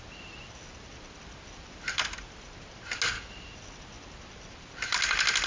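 Airsoft gun firing at a vinyl privacy fence: two single sharp cracks about a second apart, then a rapid burst of about a dozen shots lasting about a second, with one more shot just after.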